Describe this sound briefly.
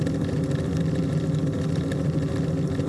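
Steady drone of a small aircraft's engine, heard inside the cabin.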